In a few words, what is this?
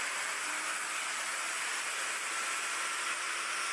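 router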